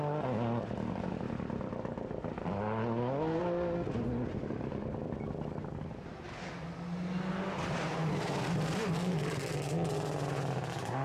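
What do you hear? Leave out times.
Rally cars sliding through tight tarmac turns: a Toyota GR Yaris Rally2's turbocharged three-cylinder revving with squealing tyres.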